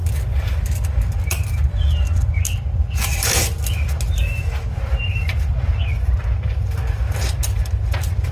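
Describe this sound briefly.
Intermittent rustling and scraping as mulch and plants are handled by hand in a planter bed, over a steady low rumble, with small birds chirping now and then.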